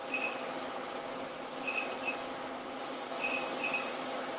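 Soprano ICE diode hair-removal laser firing single pulses, giving three pairs of short high beeps with clicks about a second and a half apart, over a steady hum.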